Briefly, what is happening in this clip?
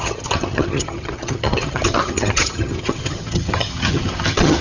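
Close-miked chewing of a soft biscuit, with small clicks.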